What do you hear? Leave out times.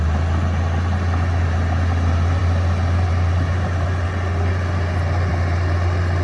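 Diesel engine of a Komatsu D31P crawler bulldozer running steadily with a deep, even drone that dips slightly in level a few times.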